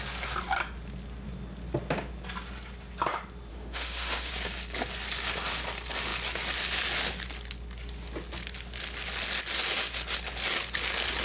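Bubble wrap and plastic packaging crinkling and crackling as hands unwrap it, with many small clicks. It gets busier about three and a half seconds in and again near the end.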